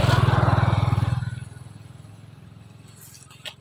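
An engine running loudly with a low, fast-pulsing rumble, dying away about one and a half seconds in, like a motor vehicle passing. A couple of faint clicks follow near the end.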